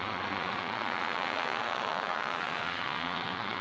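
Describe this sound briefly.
Steady engine drone of a moving vehicle over a rushing noise.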